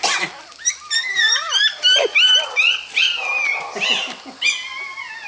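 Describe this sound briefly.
Newborn Rottweiler puppies squealing and crying.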